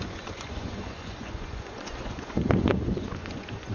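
Low wind rumble on the camcorder microphone, with faint handling clicks and a short louder low sound about two-thirds of the way through.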